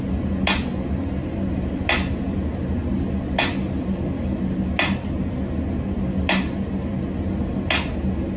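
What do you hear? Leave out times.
Mechanical pendulum metronome ticking slowly.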